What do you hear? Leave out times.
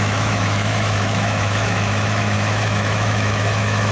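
Claas self-propelled forage harvester chopping grass silage, with a tractor and trailer running alongside: a loud, steady heavy-engine drone with a higher whine that drifts slowly up and down in pitch.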